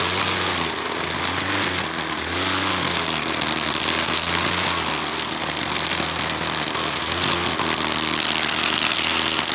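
Corded electric string trimmer (weed eater) running as it cuts weeds, its motor pitch wavering up and down with a steady whirring hiss from the spinning nylon line.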